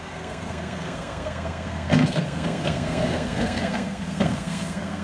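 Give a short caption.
Case compact track loader working: its diesel engine runs steadily while the reverse alarm beeps in two spells, one long and one short. Several sharp knocks and scrapes come from the bucket and tracks while it cleans up a gravel pile.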